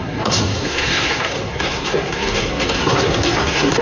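Coinstar coin-counting machine taking in coins: a sharp clack about half a second in as the coins go in, then a steady mechanical whirr with small clinks of coins running through the sorter.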